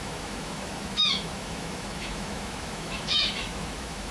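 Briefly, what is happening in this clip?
Finches calling.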